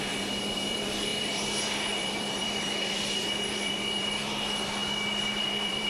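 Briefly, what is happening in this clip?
Jet engines of an F-22 Raptor, its twin Pratt & Whitney F119 turbofans, running at taxi power: a steady whine of several high tones over a rushing hiss.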